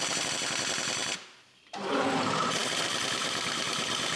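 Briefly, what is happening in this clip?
Socket-tool work on the engine-mount bolts under the car: scattered metal clicks and knocks.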